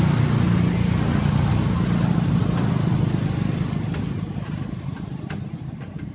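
A motor vehicle running past on the road. The engine and tyre noise is loudest at first and then fades away over the last few seconds as the vehicle moves off.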